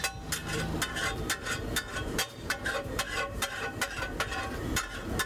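Metal spatula striking a flat iron griddle (tava) in quick, repeated clanks, about four a second with a short metallic ring, as the bhaji is chopped and mixed on it.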